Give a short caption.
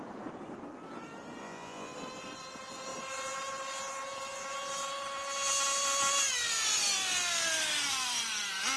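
Small two-stroke nitro engine (OS .30VG) of an OFNA Violator RC car screaming at high revs.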